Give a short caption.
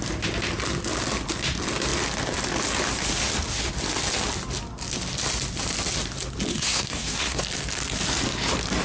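Thin clear plastic sleeve crinkling and rustling without a break as a rolled canvas is worked back into it, a dense crackle of many small crackles.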